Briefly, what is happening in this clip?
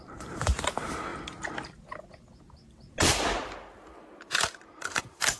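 Rustling of brush and twigs.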